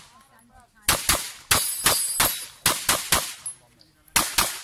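About ten 9 mm shots from a Glock 17 in a Hera Arms Triarii carbine chassis, fired in quick pairs as the shooter engages targets, each crack followed by a short echo. The last pair comes after a short pause, near the end.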